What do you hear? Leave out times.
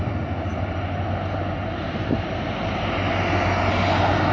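Diesel locomotive hauling a freight train of tank wagons approaches and passes: a steady engine hum and rumble grow louder.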